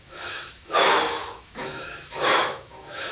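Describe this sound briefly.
A man breathing hard while snatching a 24 kg kettlebell at 20 reps a minute.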